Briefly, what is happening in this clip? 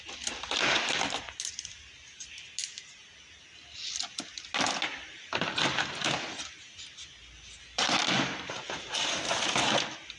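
Hard plastic toy-drone parts and packaging being handled, with irregular clicking and rustling.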